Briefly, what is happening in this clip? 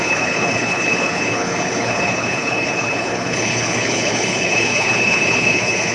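Blown-film plastic extrusion machine running: a steady industrial drone of motors and blowing air.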